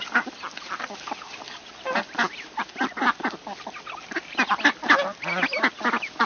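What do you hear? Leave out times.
A flock of domestic ducks quacking continuously in rapid, overlapping calls.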